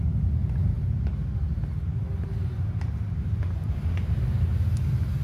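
A steady deep rumble, with faint light clicks scattered through it.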